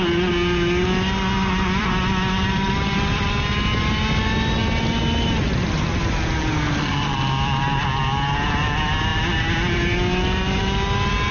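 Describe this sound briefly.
IAME KA100 100cc two-stroke kart engine running on board, its pitch rising and falling as the throttle is worked.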